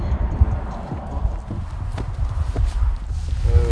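Wind buffeting the microphone as a heavy, uneven rumble, with a few scattered knocks and a brief voice near the end.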